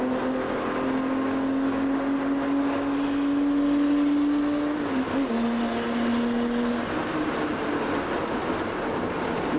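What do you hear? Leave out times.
A car engine heard from inside the cabin on a track lap, pulling hard with its pitch climbing through long accelerations.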